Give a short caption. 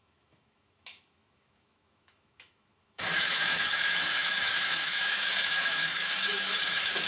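A few light clicks.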